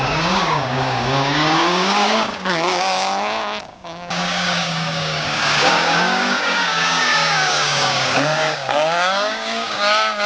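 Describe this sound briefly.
Rally car engines revving hard through a corner, their pitch rising and falling again and again with gear changes and lifts off the throttle.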